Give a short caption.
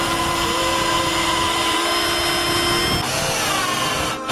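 Electric drill running and boring into plywood, with a steady motor whine.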